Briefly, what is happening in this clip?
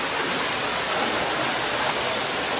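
Running water of a wadi stream and its falls: a steady, even rush.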